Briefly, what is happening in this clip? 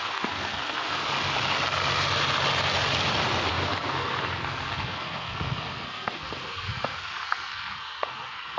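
Cars driving past on a slushy, snow-covered road: tyres hissing through wet slush over a low engine hum, the noise swelling and fading as each car passes.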